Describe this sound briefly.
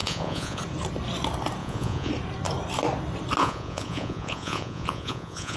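Close-miked biting and chewing of a piece of wet terracotta clay pot: many irregular crisp crunches, unevenly spaced, over a low steady hum.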